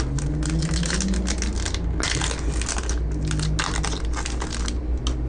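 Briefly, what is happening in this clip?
Foil trading-card booster pack crinkling and tearing as it is ripped open by hand.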